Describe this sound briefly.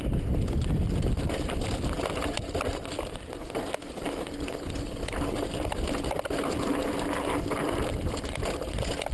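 Mountain bike riding fast down a dirt trail: a continuous low rumble of tyres and bike, with frequent rattles and knocks as it goes over roots and bumps.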